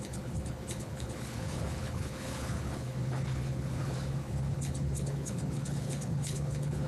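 Grooming shears snipping through a puppy's fur in quick runs of snips, busiest about five to seven seconds in, over a low steady hum.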